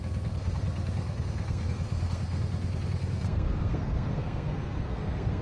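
Steady low rumble of road traffic, broken by a click about three and a half seconds in where the footage cuts.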